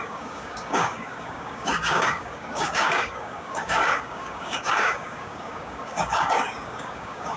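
Kitchen knife dicing a tomato on a plastic cutting board: slow single cuts, about one a second, each a short slice ending in a light knock on the board.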